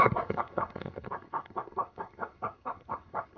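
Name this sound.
chicken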